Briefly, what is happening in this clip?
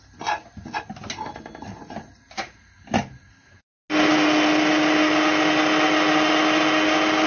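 Metal spoon scraping and stirring coriander and cumin seeds dry-roasting in a pan, in short irregular scrapes.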